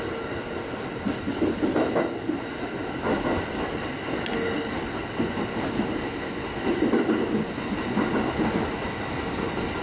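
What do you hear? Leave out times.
Cabin running noise of a JR East Hachikō Line electric train between stations: a steady rumble of wheels on the rails with a steady hum, and scattered sharp clicks and knocks as the wheels cross rail joints.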